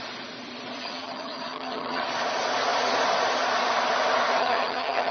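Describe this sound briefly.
Recorded sound of rushing water: a loud, steady hiss that swells and eases.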